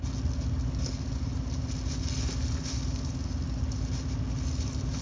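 Bubble wrap crinkling and rustling under gloved hands pressing it around a tumbler: a continuous fine crackle at an even level.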